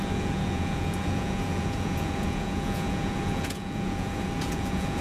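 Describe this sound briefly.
Steady cockpit noise of an Airbus A319 on the ground.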